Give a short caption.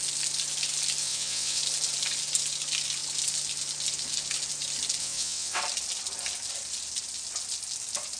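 Soft-wash sprayer hissing as cleaning solution is sprayed onto clay barrel roof tiles.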